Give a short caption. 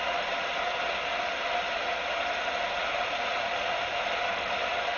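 Film projector running: a steady mechanical clatter of film being drawn through the mechanism, with a constant tone underneath.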